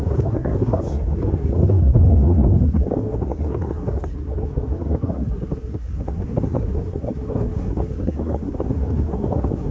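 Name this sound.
rocket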